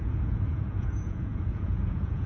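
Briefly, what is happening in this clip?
CSX freight train's cars rolling through a grade crossing, a steady low rumble with no break, heard from inside a stopped car's cabin.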